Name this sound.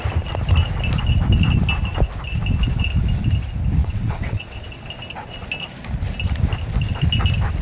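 dog bell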